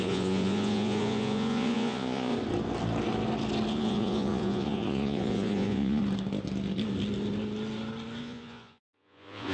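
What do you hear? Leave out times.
Racing car engine accelerating hard up the hillclimb.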